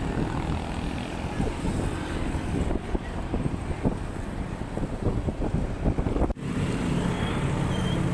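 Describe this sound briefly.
Traffic and wind noise heard from a moving bicycle: a dense low rumble of passing vehicles and air on the microphone.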